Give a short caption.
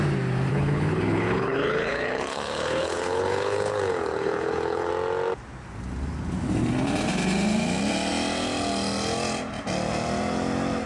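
Several cars accelerating hard one after another, their engines revving in repeated rising sweeps.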